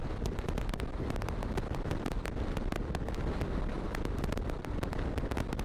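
Wind buffeting the microphone of a camera on a motorcycle moving at road speed: a loud, steady rumble with rapid, irregular crackling pops.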